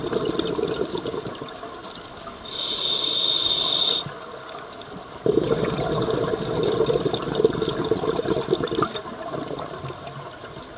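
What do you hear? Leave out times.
Scuba diver breathing through a regulator underwater.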